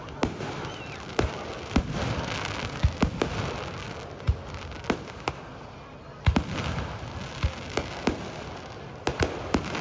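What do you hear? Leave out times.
Aerial fireworks shells bursting overhead: about twenty sharp bangs at irregular intervals, some in quick pairs and triplets.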